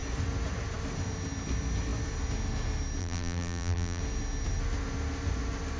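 Align T-Rex 500 RC helicopter's electric motor, gears and rotor running, heard from an onboard camera inside its scale Black Hawk fuselage: loud, steady mechanical noise with a constant high whine.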